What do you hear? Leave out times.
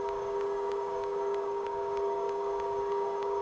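Steady hum and whine of a helicopter cockpit heard through the intercom audio feed, with a hiss.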